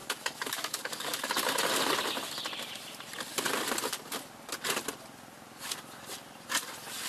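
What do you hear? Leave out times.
Cucumbers tumbling and knocking against each other and the woven bamboo as a small basket is tipped out into a large bamboo carrying basket, with wicker rustling and creaking. Many quick clicks and knocks.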